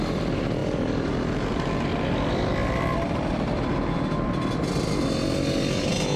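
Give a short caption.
A stream of vintage two-stroke Vespa and Lambretta scooters riding past one after another, engines running steadily, with several rising and falling engine notes as individual scooters go by.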